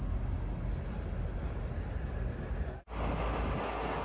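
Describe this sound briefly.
Lorry on the move: a steady, heavy engine rumble with road noise.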